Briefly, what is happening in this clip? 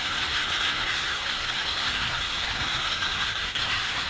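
Steady wind rush over a motorcycle-mounted camera at motorway speed, with the motorcycle's engine running underneath at constant speed.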